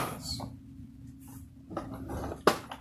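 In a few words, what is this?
whispering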